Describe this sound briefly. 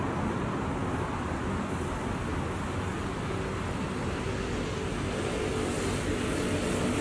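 Steady outdoor background rumble with no distinct sound events.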